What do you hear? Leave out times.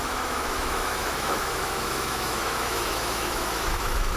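Loaded Hyundai dump truck pulling away, its diesel engine running under load with a deep rumble and body rattle, and a few sharp metal clanks from the dump body.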